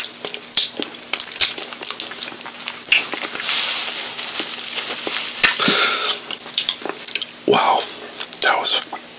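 Close-miked wet mouth sounds of licking hot-wing sauce off the fingers and smacking the lips, a string of sharp clicks. In the middle comes a softer stretch of rubbing as a cloth wipes the mouth.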